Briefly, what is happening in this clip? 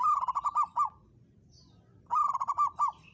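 Zebra dove (perkutut) cooing.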